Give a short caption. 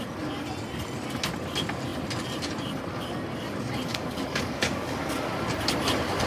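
Miniature railway train running along the track.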